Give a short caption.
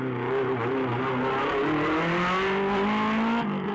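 Race car accelerating hard out of a hairpin, its engine revving up steadily.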